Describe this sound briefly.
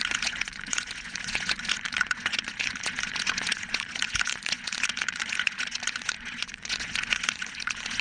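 Heavy rain and road spray hitting the camera's waterproof housing on a moving motorcycle: a dense, steady crackling hiss. A low steady drone from the KTM Duke 200's single-cylinder engine runs underneath.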